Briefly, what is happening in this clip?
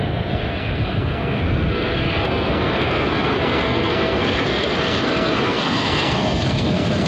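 Jet airliner engine noise.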